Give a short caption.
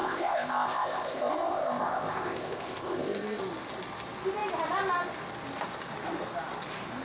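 Sesame-oiled deodeok roots coated in red chili-paste sauce sizzling steadily in a frying pan.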